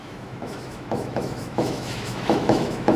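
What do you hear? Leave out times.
Pen or stylus scratching and tapping on an interactive smart-board screen during handwriting.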